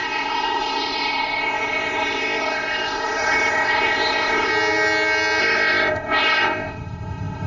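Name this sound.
train horn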